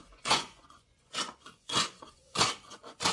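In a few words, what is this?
coconut scraper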